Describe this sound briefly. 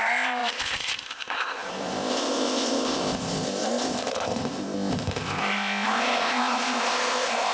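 Rally cars driven flat out on gravel stages. The engine pitch rises and drops through gearshifts.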